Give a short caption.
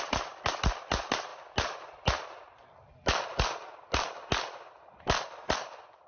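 Handgun firing a string of about eighteen shots.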